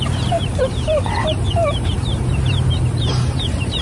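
A group of baby chicks peeping: many short, high peeps overlapping several times a second, with a few lower chirps in the first two seconds, over a steady low hum.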